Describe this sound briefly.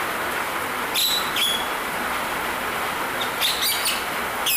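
Javan myna calls.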